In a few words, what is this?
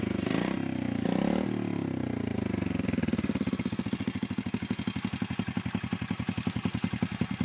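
motorcycle engine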